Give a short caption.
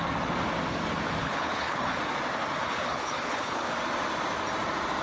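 Diesel engines of a Hitachi Zaxis 500LC excavator and a Mercedes-Benz Actros dump truck running steadily while the excavator loads earth into the truck.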